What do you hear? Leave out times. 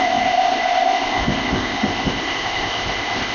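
Southeastern electric multiple unit pulling through the station, its traction motor whine climbing slowly in pitch as it gathers speed, over a low rumble of wheels on the track. A steady higher whine sits above it.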